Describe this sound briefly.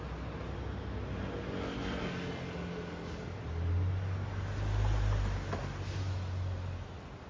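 City road traffic: a steady hiss of cars driving past.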